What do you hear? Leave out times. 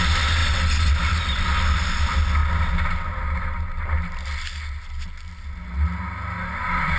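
Mitsubishi Lancer Ralliart driving on a snowy ice road, heard from a camera mounted on the outside of the car: engine note with road and wind hiss.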